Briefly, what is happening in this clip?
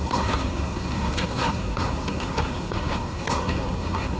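Tennis ball being struck by rackets during a doubles rally: sharp pops.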